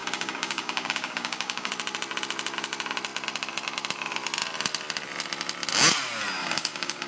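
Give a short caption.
HPI Baja 5B's small two-stroke petrol engine, breathing through a DDM Dominator V2 expansion pipe, idling steadily.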